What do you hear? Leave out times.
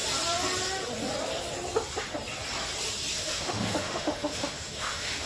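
A flock of domestic chickens clucking and calling as they forage, with short scattered clucks throughout.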